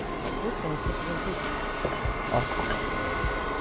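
Electric stand mixer running steadily, beating egg yolks and sugar, a constant motor whirr with a faint whine.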